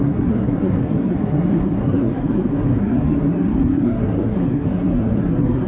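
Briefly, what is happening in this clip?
Metre-gauge electric panoramic train of the Centovalli Railway standing at an underground platform, giving a steady hum and rumble with a few held low tones.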